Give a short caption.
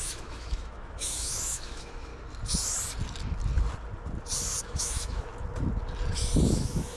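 Aerosol spray-paint can hissing in many short bursts as letters are painted onto a train's side, with low thuds in between.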